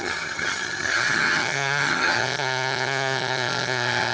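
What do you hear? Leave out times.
A small two-stroke chainsaw revving up and cutting into a tree trunk for the back cut, its pitch wavering under load.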